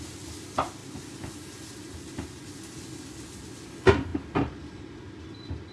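Vegetables sizzling in a frying pan once its glass lid is lifted off, with a sharp clank about half a second in. Near the end, three loud clanks as the lid goes back onto the pan, after which the sizzle is cut off.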